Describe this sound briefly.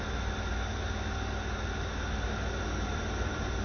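Steady hum of powered machine-shop machinery.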